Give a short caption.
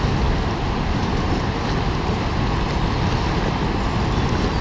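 The Rhine Falls: a steady, dense rush of a large mass of falling and churning water, heaviest in the low end, with no break or change.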